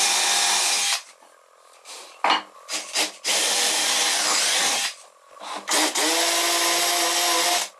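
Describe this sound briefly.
DeWalt cordless drill running and drilling into wood.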